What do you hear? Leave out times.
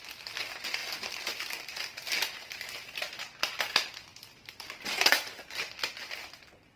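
Sheets of bouquet wrapping paper crinkling and rustling as hands gather and bunch them tightly at the neck of a flower bouquet, in uneven spells with a couple of short pauses.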